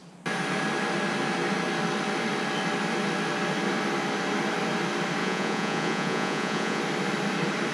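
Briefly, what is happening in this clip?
Model 54 electric tube bender's motor running steadily while it bends a steel tube to 44 degrees.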